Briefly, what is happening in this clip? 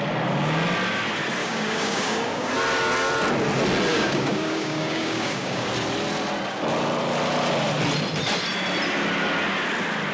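Car stunt chase soundtrack: engines revving up and down, tyres squealing and skidding, with explosions and crashes mixed in.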